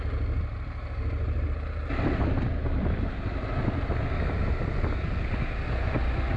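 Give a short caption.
Honda NC750X parallel-twin motorcycle being ridden, its engine running under heavy wind rumble on the camera microphone.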